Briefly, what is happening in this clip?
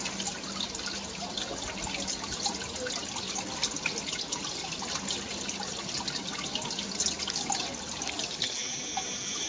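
Garden sphere fountain: water welling up from the top of a polished metal ball and trickling down over it onto river stones. It makes a steady trickle and gurgle with small drips, and no splashing.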